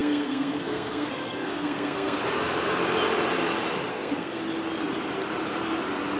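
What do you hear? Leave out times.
White-eyes calling with many short, high, falling chirps, over a low steady hum of city traffic.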